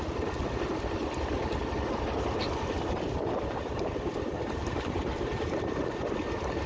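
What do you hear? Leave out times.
A fishing boat's engine running steadily, with wind buffeting the microphone.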